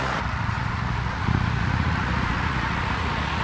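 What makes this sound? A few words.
vehicle engine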